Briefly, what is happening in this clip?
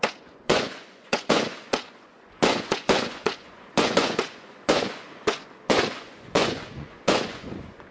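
Category 3 consumer firework compound, a multi-shot cake set, firing a rapid string of shots.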